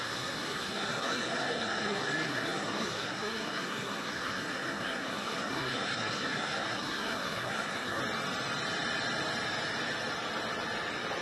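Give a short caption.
ILIFE T20s robot vacuum running: a steady whirring hiss from its suction fan and brushes as it drives slowly along a tiled floor.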